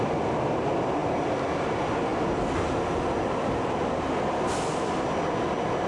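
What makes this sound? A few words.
subway train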